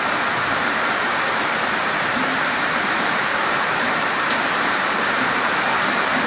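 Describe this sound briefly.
Steady rain, an even hiss of falling water.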